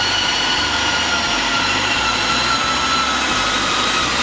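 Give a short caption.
Electric meat grinder running steadily, grinding pike fillet, pork fat and onion into mince.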